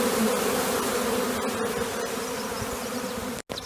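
Honeybee swarm buzzing: the steady hum of many bees flying around and crawling over the swarm box as they move in. The hum eases slightly and breaks off for an instant near the end.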